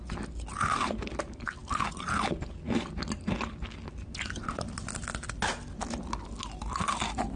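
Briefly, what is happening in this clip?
Close-miked biting and crunching of a brittle dalgona (Korean honeycomb sugar candy).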